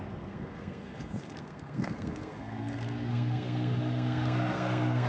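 A motor vehicle's engine running steadily nearby, faint at first and growing louder from about two and a half seconds in, with one brief knock about one and a half seconds in.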